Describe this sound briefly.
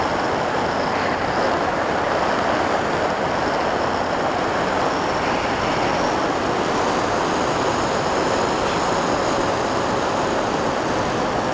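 Sky Cruiser 2400 radio-controlled model plane in flight, heard from a camera mounted on the plane: a steady loud rush of airflow and propeller noise with a faint high whine.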